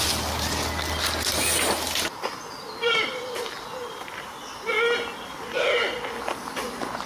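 Brush and twigs rustling as branches are handled, with a low hum, then after a sudden cut a quieter forest path where four short animal calls sound at uneven intervals.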